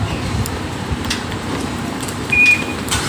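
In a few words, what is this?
car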